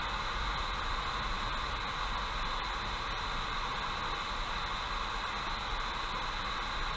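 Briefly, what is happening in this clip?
Steady road noise of a car driving at about 60 km/h, picked up by a dashcam microphone.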